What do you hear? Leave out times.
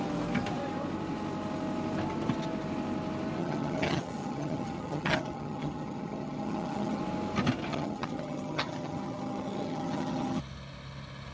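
Excavator running close by: its engine and hydraulic whine dip and rise as the arm works, with several sharp metal clanks from the bucket.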